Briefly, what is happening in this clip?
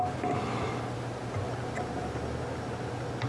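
A few faint, scattered light ticks and clicks from small tools handled against a circuit board while a soldering iron heats a relay pin for desoldering.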